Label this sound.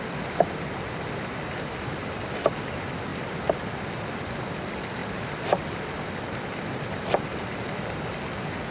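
knife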